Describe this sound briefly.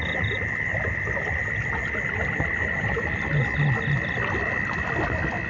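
Night chorus of frogs and insects in a flooded rice paddy.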